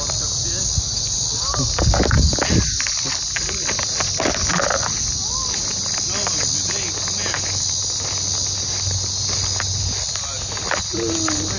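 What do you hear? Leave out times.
Footsteps on grass and irregular knocks from the handheld phone as the person filming walks, over a steady high chorus of crickets. A faint child's voice calls now and then.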